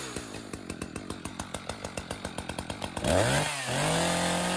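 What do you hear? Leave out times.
Two-stroke chainsaw being pull-started. A few short bursts as the starter cord is pulled.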